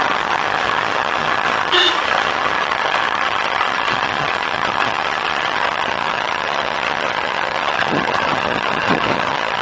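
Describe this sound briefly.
Diesel engines of a convoy of heavy tractor units, a Volvo FH among them, running at low speed: a steady, dense engine and road noise.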